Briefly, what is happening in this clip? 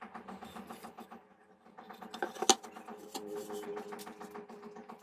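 Workshop work on wood: scattered knocks and clicks of handling.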